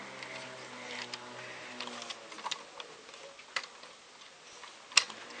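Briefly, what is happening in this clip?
Plastic LEGO bricks clicking, tapping and scraping as a LEGO helicopter and truck model are handled.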